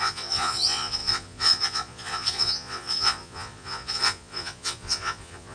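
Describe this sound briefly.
Galvanised-iron pipe fittings being screwed together by hand, a hex nipple threading into a union.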